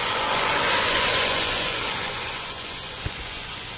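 Boiled chana dal with potatoes hitting hot mustard oil and fried spices in a kadai: a loud hiss and sizzle that peaks about a second in and slowly dies down as the liquid settles in the pan.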